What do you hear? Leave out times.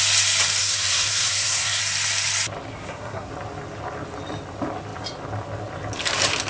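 Ground meat sizzling steadily in a nonstick frying pan while it is stirred, over a steady low hum.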